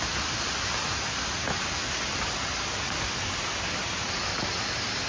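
Steady rushing of a jungle waterfall's falling water, with a few short clicks about one and a half, three, and four and a half seconds in.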